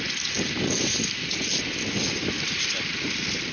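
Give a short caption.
A pair of horses pulling a plough: harness chains and plough rattle and click over a steady high hiss, with onlookers talking at intervals.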